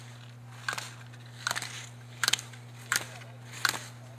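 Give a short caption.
A slalom ski racer running the gates.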